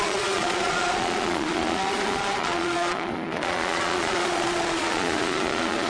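A pack of GT3 race cars' engines at full racing speed, several engine notes at different pitches at once. Their pitches step down with gear changes and slide as the cars pass. The sound dips briefly about three and a half seconds in.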